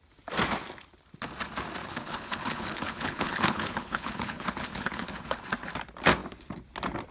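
Soil being emptied from a plastic bucket into a fertiliser bag: a short pour about half a second in, then a longer rustling, crackling pour of soil into the bag, with a single sharp knock about six seconds in.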